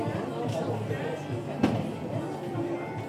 Aalst, België - Local market
Grote Markt, Nieuwstraat, Hopmarkt. Long walk in the local market, taking place on Saturday morning. At several times, we hear the elderly talking to each other.